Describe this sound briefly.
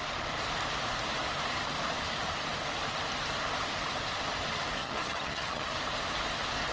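A shallow rocky stream running over riffles: a steady, unbroken rush of water.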